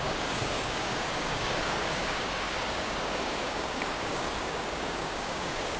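Steady wash of ocean surf: an even rushing hiss with no breaks or clear beats.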